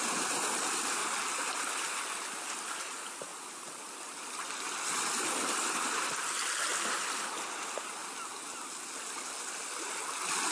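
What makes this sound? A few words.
car wind noise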